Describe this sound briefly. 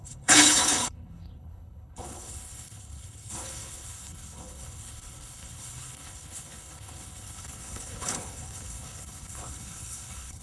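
Skewered flank steak pinwheels sizzling over a charcoal grill.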